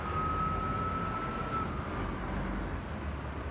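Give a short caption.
Road traffic on a busy city street: cars, a bus and auto-rickshaws driving past with a steady rumble.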